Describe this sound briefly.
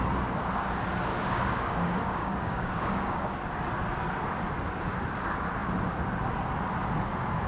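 Steady road traffic noise from vehicles passing on the highway: a continuous rumble and hiss with no single event standing out.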